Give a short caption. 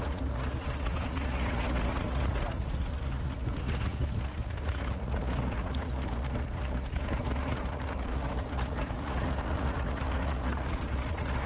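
Wind buffeting the action camera's microphone and a mountain bike's tyres rolling over a rough dirt trail at speed, with short rattles and knocks from the bike over the bumps.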